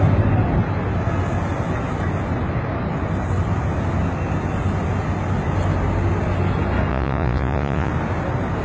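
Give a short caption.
Steady low rumble of city road traffic.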